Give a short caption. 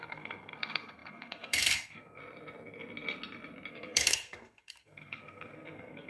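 Glass marbles rolling along a carved wooden wave track.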